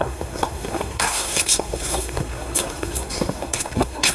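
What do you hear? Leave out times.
A metal fork clicking and scraping against plates as the last noodles and vegetables are scooped up, with close-up chewing and biting sounds in between.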